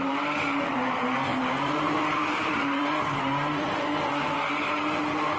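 Sports car drifting in tight donuts, its engine held at high revs in one steady, slightly wavering note, with tyres squealing on the tarmac.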